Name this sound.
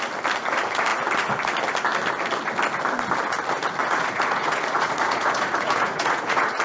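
applause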